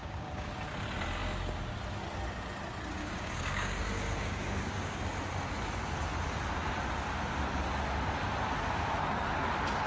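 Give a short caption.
City road traffic on wet tarmac.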